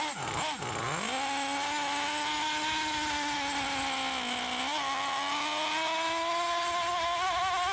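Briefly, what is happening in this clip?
Small nitro-fuelled RC engine running hard, close to the microphone.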